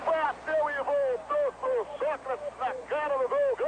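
Excited male TV commentator shouting fast in Portuguese, his voice high-pitched and broken into short rapid bursts.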